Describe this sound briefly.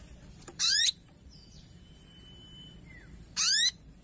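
Olive-backed sunbird calling.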